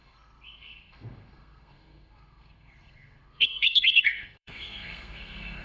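Red-whiskered bulbul singing: a few faint notes, then about three and a half seconds in a loud, quick phrase of several downward-sliding whistled notes lasting under a second.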